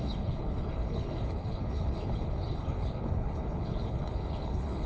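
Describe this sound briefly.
Steady low outdoor rumble.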